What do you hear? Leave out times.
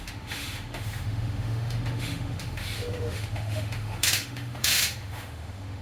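Electric motors and gearboxes of an RC excavator running as its boom and bucket work in sand.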